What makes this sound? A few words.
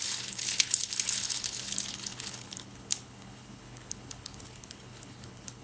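piping bag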